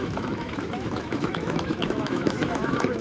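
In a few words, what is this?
footsteps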